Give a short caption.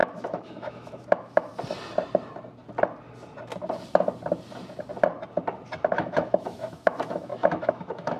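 Irregular run of clicks, knocks and rubbing from hand work on the screws that fasten an over-the-range microwave to the cabinet bottom.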